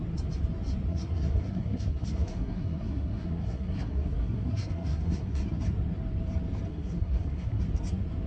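A paintbrush working on a stretched canvas: short, quick scratchy strokes in small clusters, over a steady low background hum.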